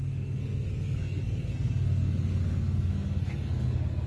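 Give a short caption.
Hyundai Elantra's engine running through an aftermarket HKS dual-outlet exhaust.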